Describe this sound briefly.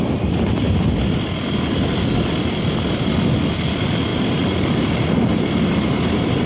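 Motorcycle on the move.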